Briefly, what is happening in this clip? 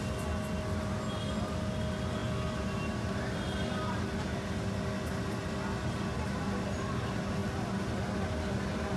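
Steady low rumble with a constant hum from the kitchen's stoves and equipment, with occasional faint clinks.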